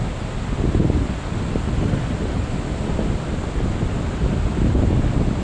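Low, uneven rumbling noise on the microphone, with no clear strokes or tones.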